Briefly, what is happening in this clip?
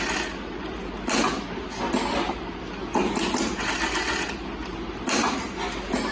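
Wire harness spot tape wrapping machine cycling.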